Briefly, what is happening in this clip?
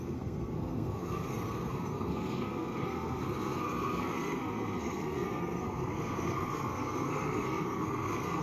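Long-handled propane torch burning with a steady rushing flame while it heats the seam of a fresh asphalt patch. The sound holds constant, rising and falling only slightly as the torch is moved along.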